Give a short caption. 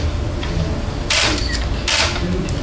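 Camera shutters firing.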